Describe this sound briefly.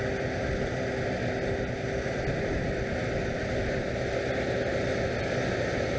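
Claas Lexion 670 TT combine harvester cutting and threshing barley: a steady, loud drone of engine and threshing machinery with a few held tones running through it.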